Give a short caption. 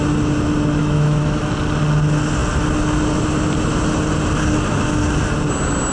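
RC model Glasair Sportsman's motor and propeller droning steadily in flight, picked up by the onboard camera with air rushing past the microphone.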